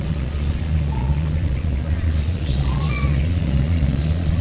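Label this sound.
vehicle engine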